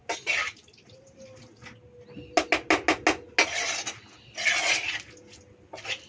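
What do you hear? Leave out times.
Spoon scraping and knocking against a cooking pot while chicken is stirred: a few single strokes.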